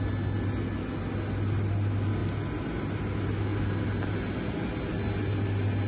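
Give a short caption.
Steady mechanical hum and whine of airport ramp machinery around a parked Boeing 787-8, its engines not turning.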